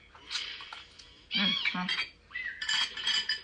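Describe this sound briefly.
Metal spoon and wooden chopsticks clinking and scraping against a ceramic rice bowl, with close-up chewing of a mouthful of rice.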